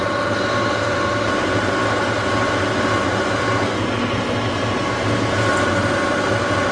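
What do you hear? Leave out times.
Milling machine spindle running with a steady gear whine while a 1-inch cutter cuts through a steel block, over a continuous hiss from the air-blast coolant nozzle aimed at the cut.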